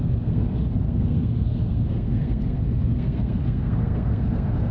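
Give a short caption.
Tokaido Shinkansen Nozomi train running at speed, heard inside the passenger car: a steady low rumble that does not change.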